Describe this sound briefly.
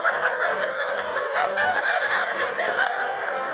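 Many overlapping bursts of laughter, dense and unbroken, over a low pulsing hum: a film soundtrack effect.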